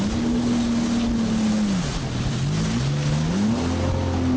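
Jet ski engine running at speed over choppy sea, with water spray hissing alongside. The engine pitch drops about two seconds in as the throttle eases, climbs again, then falls once more near the end.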